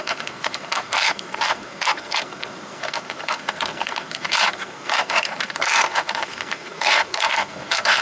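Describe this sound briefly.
Plastic layers of a hand-made Siamese 5x5x5 twisty puzzle, built from two East Sheen 5x5x5 cubes, being turned by hand.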